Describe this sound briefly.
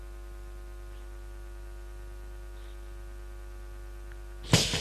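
Steady electrical hum from the microphone's public-address system.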